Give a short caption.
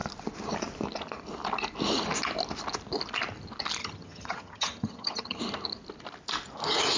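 Close-miked chewing: a person eating a mouthful of sukiyaki beef and brown rice.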